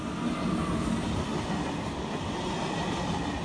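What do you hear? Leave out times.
An SNCF electric locomotive hauling Corail passenger coaches passes close by at speed.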